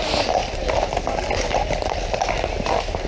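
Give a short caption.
Horses' hooves clip-clopping on a tarmac lane at a walk, several horses together giving an uneven run of knocks.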